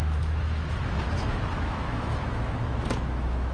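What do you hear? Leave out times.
City street noise.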